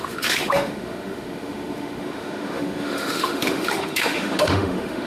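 Water dripping and splashing in a stainless steel sink, with a few sharp drips or knocks about half a second in and again between three and a half and four and a half seconds in, over a steady low hum.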